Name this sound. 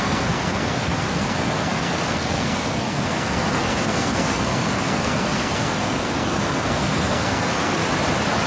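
surf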